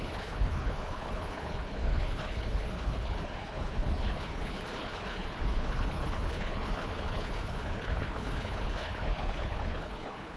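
All Nippon Airways Boeing 787-9 Dreamliner's Rolls-Royce Trent 1000 turbofans running at takeoff thrust as it climbs out: a loud, low jet rumble with a faint steady tone over it. About ten seconds in it drops away sharply to a quieter, even hiss.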